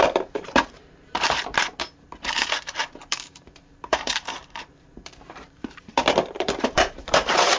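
Small metal picture hangers and nails rattling and clinking in a clear plastic storage box as hands sort through it, in several bursts of rattling with sharp clicks.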